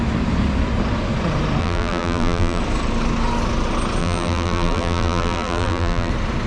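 Steady city-centre traffic noise, with bus engines running.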